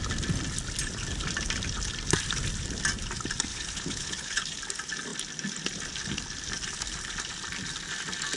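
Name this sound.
frying fish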